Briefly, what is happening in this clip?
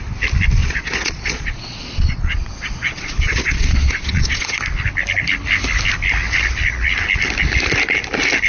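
A flock of mallards calling.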